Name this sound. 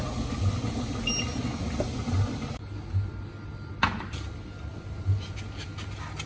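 running water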